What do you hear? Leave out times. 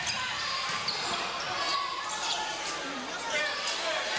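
A basketball bouncing on a hardwood gym court under the steady chatter and shouts of a crowd in a large gym.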